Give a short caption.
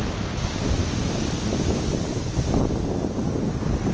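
Ocean surf breaking and washing up the beach, with wind buffeting the microphone as a gusty low rumble.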